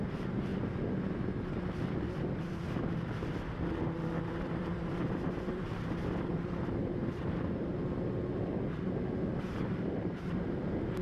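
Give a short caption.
Kawasaki ZX-10R inline-four engine running under way, over a steady rush of wind and road noise.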